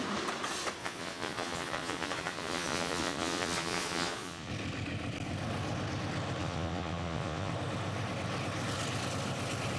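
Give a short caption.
Diesel freight train passing: a steady locomotive engine hum.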